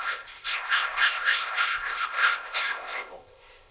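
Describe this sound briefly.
Metal whisk scraping quickly and rhythmically through a thick butter-and-flour roux in a cast iron skillet while the flour cooks.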